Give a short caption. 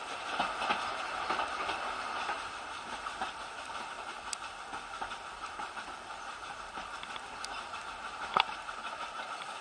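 Narrow-gauge steam train carriage running along the track with a steady rumble and a few sharp clicks.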